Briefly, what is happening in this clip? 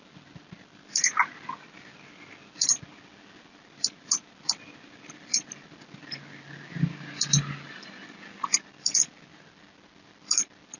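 A dozen or so sharp clicks from a computer mouse and keyboard at irregular intervals, several coming in quick pairs, with quiet in between.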